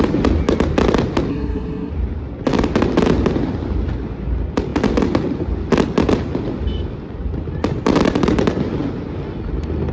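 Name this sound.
fireworks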